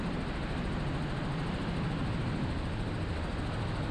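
Steady cabin noise of a Robinson R44 Raven II helicopter in cruise flight: a deep, even drone of rotor and engine with no changes.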